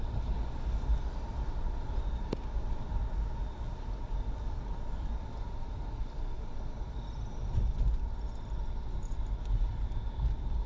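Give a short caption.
Car driving at steady speed, heard from inside the cabin: a steady low rumble of engine and tyre noise.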